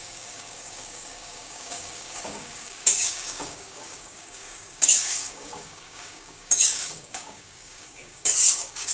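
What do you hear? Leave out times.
Food sizzling in hot oil in an aluminium kadai.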